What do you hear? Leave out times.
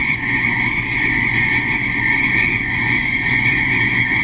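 Frogs calling in a steady, unbroken high-pitched chorus.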